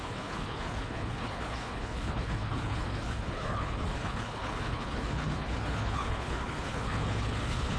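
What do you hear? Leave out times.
Street traffic: a steady low rumble.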